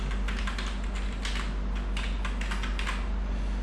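Keystrokes on a computer keyboard: a quick, irregular run of key clicks over a steady low hum.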